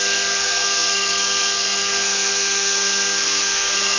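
Remote-controlled hovercraft's electric motors and fans running steadily: a constant whir with several steady whining tones.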